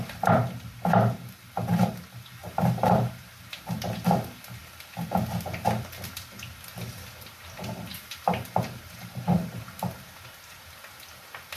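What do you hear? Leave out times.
Small knife slicing a red onion held in the hand.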